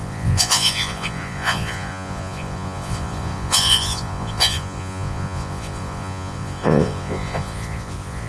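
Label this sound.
spoon and bowl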